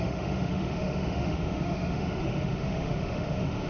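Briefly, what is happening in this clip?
Steady rumble inside a car's cabin while driving slowly along a snow-covered street: engine and tyre noise.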